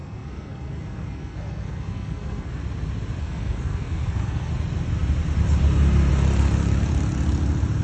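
A motor vehicle approaching and passing, its engine and tyre noise swelling gradually to its loudest about two-thirds of the way in.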